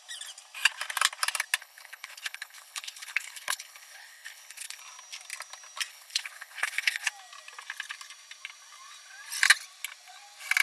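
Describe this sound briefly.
Furniture assembly noises: a cordless drill driving screws into a wardrobe.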